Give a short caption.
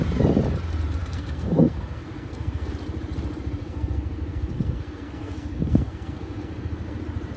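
Motor scooter engine running as it is ridden along a road, with a steady low hum and road and wind noise.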